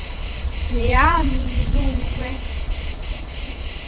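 A woman's voice speaking one short question, its pitch rising and then falling, from about a second in. Behind it is steady outdoor location sound: a high hiss and a low rumble.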